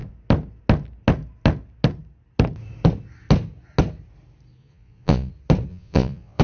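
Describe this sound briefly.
Hammer blows on a rusted pair of needle-nose pliers lying on concrete.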